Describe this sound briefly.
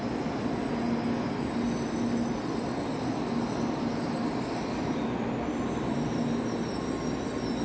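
N700-series Shinkansen train rolling slowly alongside the platform: a steady rumble of wheels and running gear, with a low hum that comes and goes.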